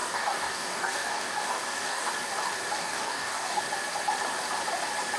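Double-edged safety razor scraping through lathered three-day stubble, with faint irregular scratches, over the steady hiss of a running hot-water tap.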